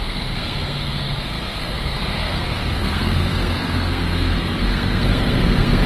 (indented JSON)
{
  "title": "南寮村, Lüdao Township - Sitting on the banks",
  "date": "2014-10-30 18:55:00",
  "description": "Sitting on the banks, Traffic Sound, Sound of the waves",
  "latitude": "22.67",
  "longitude": "121.47",
  "altitude": "7",
  "timezone": "Asia/Taipei"
}